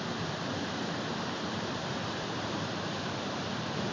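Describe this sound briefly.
Water falling onto rocks in a small waterfall, a steady continuous rush of splashing water.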